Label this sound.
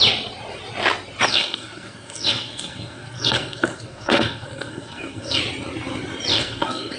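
bird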